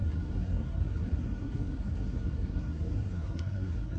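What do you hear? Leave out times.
Boeing 747-8 full-flight simulator playing its takeoff-roll sound: a loud, steady low rumble of engines at takeoff thrust and wheels on the runway, with a thin steady whine above it, as the jet accelerates toward V1.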